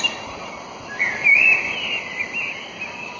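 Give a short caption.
Dawn chorus of songbirds: several birds singing, with repeated phrases of fast, high, stuttering notes and lower warbled and sliding phrases. A faint steady background noise lies underneath.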